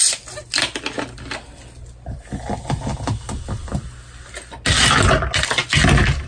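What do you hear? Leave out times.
Kitchen handling while a cherry ade is made.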